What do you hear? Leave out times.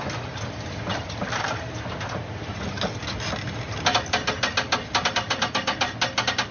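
An excavator's hydraulic breaker hammering rock and a rotary drum cutter grinding rock at the same time, over the steady hum of the excavators' diesel engines.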